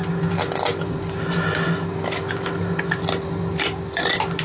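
An M390 steel knife blade shaving curls off a block of alder: a handful of short, crisp slicing strokes, several close together near the end. The sound of a keen, finely finished CBN-sharpened edge biting cleanly into the wood.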